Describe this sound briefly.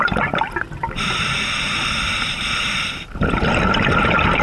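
A scuba diver breathing through an open-circuit regulator underwater: each breath a hiss drawn through the regulator.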